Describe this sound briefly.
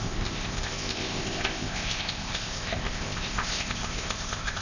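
Floured chicken pieces sizzling and crackling in hot oil and lard as they are laid into the pan.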